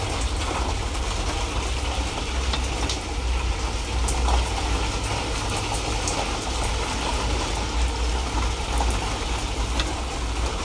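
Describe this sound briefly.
Light rain falling steadily, an even patter with scattered single drop ticks, over a low steady rumble.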